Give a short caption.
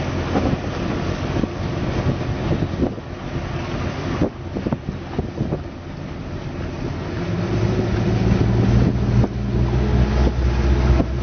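MerCruiser 8.2-litre big-block V8 with Corsa exhaust pushing a Sea Ray 250 SLX runabout through a take-off.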